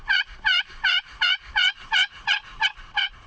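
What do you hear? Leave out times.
Pot-style turkey friction call worked with a wooden striker.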